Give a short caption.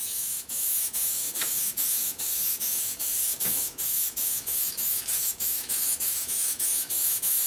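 Aerosol can of spray adhesive hissing as it coats the back of a paper pattern.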